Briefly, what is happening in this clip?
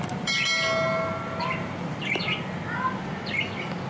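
Small birds chirping off and on, short high calls scattered throughout, over a steady low hum.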